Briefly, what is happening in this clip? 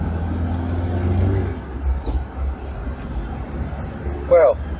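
Car interior noise while driving: a steady low engine and tyre rumble.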